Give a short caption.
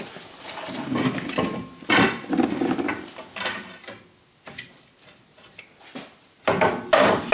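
Intermittent metal clanks, knocks and scrapes of a steel pry bar working a Ford Super Duty's front axle shaft and seal loose from the axle tube, and of the shaft being pulled out.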